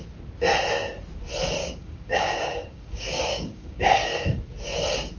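A man breathing hard and rhythmically through squat reps with a 40-pound kettlebell, about one breath a second, an even, airy in-and-out.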